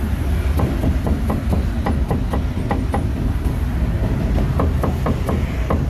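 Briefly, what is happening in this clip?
A steel cleaver chopping cucumber on a thick round wooden chopping block.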